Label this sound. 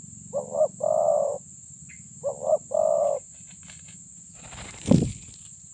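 dove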